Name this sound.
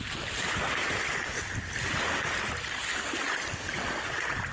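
wind and waves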